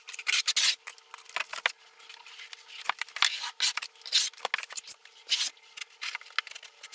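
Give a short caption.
Quick, irregular scraping of a small trowel through thinset mortar, scooped from a bucket and spread over the seams of a shower's waterproofing membrane.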